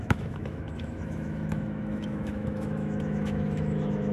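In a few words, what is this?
vehicle engine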